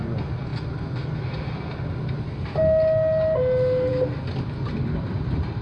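Subway train running at speed, a steady rumble with light rail clatter heard from inside the car. About two and a half seconds in, a loud two-note descending chime sounds, a higher note then a lower one, each under a second.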